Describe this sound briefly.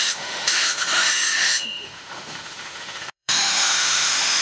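Angle grinder grinding the steel blade of a hand-forged knife, a dense rasping grind in long stretches that break off abruptly several times.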